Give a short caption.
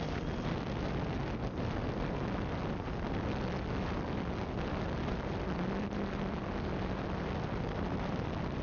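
DJI Phantom 2 quadcopter's motors and propellers buzzing steadily in flight, heard up close from the onboard camera with wind noise on the microphone.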